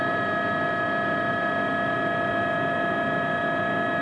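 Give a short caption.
Cabin noise of an Aérospatiale AS350B Squirrel helicopter in flight: a steady whine of several high tones from its Turbomeca Arriel turboshaft and drive, over an even rushing noise.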